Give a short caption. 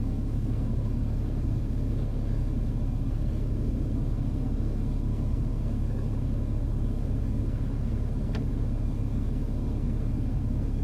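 Steady low rumble of a car heard from inside its cabin while it idles and creeps in slow traffic.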